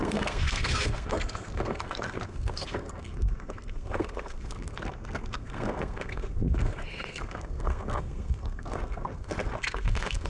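Water sloshing and splashing around a small boat, with scattered knocks and clicks. A heavier low thump comes about six seconds in, and more near the end.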